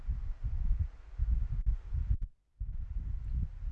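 Low, unsteady rumble of wind buffeting the microphone, cutting out briefly a little past halfway. No distinct sound from the lifter being pulled stands out.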